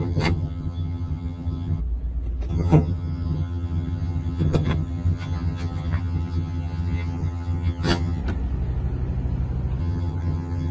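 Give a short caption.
Power-closing trunk lid of a 2012 Mercedes-Benz E250 sedan, shut from the button on the lid.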